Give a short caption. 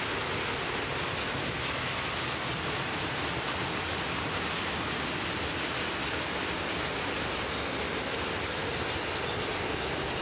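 Voith Maxima diesel locomotive approaching and passing, with a whine that slowly falls in pitch.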